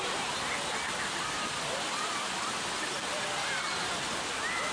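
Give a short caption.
Steady rush of running water in a shallow park fountain pool, with children splashing as they wade and scattered distant children's shouts and voices over it.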